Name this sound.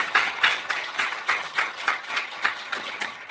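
applause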